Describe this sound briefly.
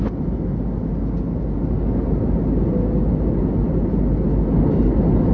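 Airbus A321neo cabin noise heard from a window seat.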